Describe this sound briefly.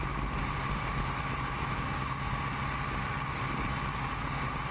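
Open-cockpit biplane's engine running steadily in flight, with the rush of air past the open cockpit. The drone holds one even pitch and loudness throughout.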